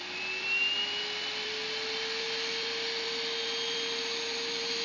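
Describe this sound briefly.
Sharp canister vacuum cleaner running.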